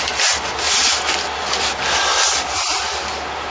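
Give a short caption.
Cardboard rubbing and scraping as the flaps of a shipping box are pulled open and a cardboard display box is slid out of it.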